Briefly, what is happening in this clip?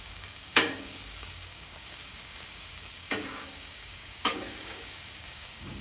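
Italian sausages and onions sizzling steadily on a Blackstone flat-top griddle, with about seven sharp metal clacks of a cooking utensil against the griddle.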